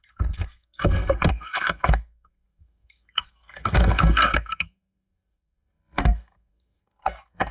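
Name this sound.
gun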